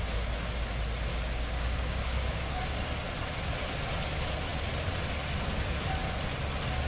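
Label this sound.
vehicle engine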